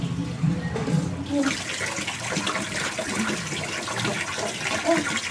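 Tap water running in a steady stream and splashing into a large basin already holding water. It starts about one and a half seconds in.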